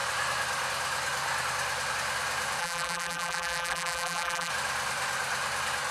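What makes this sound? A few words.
motorcycle engine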